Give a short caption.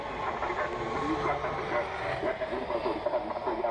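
Formula 1 cars' engines running on the circuit, a high engine note rising and falling in pitch as cars pass, over a steady rumble.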